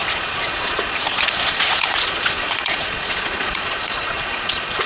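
Miniature schnauzer puppies' paws pattering and splashing through wet grass and shallow pond water: scattered light patters and splashes over a faint outdoor hiss.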